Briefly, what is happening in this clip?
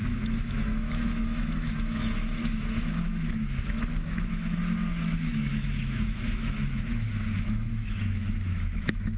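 Car engine repeatedly revving up and dropping back as the car accelerates out of turns and lifts off into the next ones, over a steady rushing hiss.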